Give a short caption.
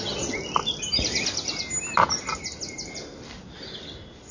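Songbirds singing in short high warbles and quick looping trills.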